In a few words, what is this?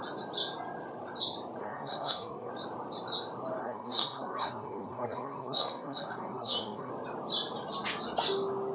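bird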